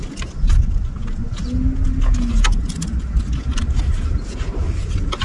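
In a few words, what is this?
dove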